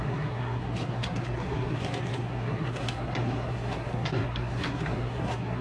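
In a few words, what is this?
jar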